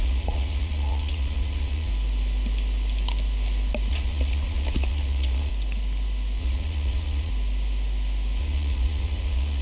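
Steady low hum with a few scattered, faint computer mouse clicks, the sharpest about three and a half seconds in.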